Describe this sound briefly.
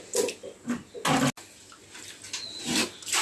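Small fish being rinsed in steel plates.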